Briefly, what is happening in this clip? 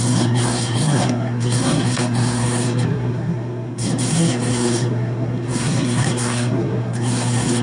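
Intermittent rubbing and scratching as hands and a hanging lattice of strips brush against a paper backdrop, with a few light clicks, over a steady low electrical hum.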